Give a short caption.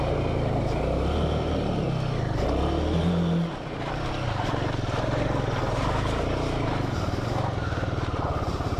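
Royal Enfield Himalayan 450's single-cylinder engine running under load as the motorcycle is ridden off-road.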